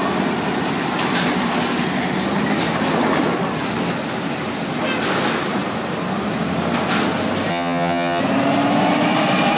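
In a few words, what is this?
forklift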